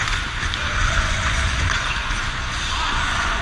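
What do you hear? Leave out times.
Hockey skate blades scraping and carving on the ice, under a steady wind rumble on the skating player's action-camera microphone, with a few sharp clicks.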